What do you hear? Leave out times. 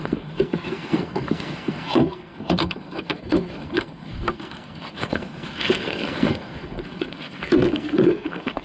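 Irregular knocks, clicks and light rustling of gear being handled during take-down of a folding wood stove.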